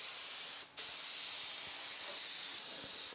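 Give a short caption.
Gravity-feed paint spray gun spraying primer.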